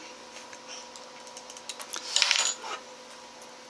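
Light metallic clicks and clinks from the lamp's metal fittings and small hand tools being handled, with a short cluster of rattling clinks about two and a half seconds in.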